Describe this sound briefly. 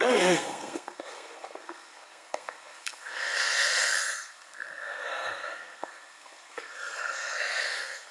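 A person breathing and whispering close to the microphone, heard as several separate soft, breathy puffs.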